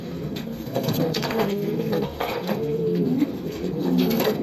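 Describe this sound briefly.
Several pouter pigeons of the Jiennense breed cooing over one another.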